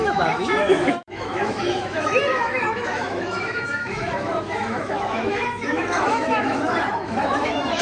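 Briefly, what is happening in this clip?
Crowd chatter: many people talking over one another at once.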